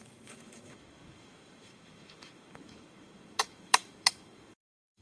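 Three loud, sharp clicks in quick succession, about a third of a second apart, like hard whelk shells being knocked against rock while the boiled whelks are cracked open. Quiet open-air background otherwise, with the sound dropping out briefly near the end.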